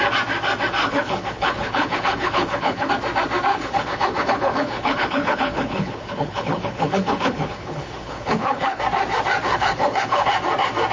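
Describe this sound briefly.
Hand file rasping back and forth across the edge of an oak board in steady repeated strokes.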